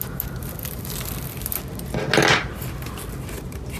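Plastic shrink wrap being cut and pulled off a photobook album: a couple of small clicks early, soft rustling, then one loud crinkle a little over two seconds in.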